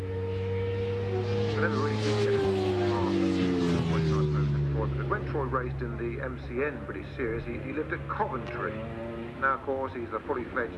World Superbikes 2002 ... WSB free-practice contd ... one point stereo mic to mini-disk ... date correct ... time probably not ...